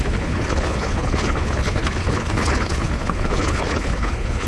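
Mountain bike rolling fast over a loose, rocky dirt track: tyre noise on gravel with scattered rattling clicks from the bike, under a steady low rumble of wind buffeting the camera's microphone.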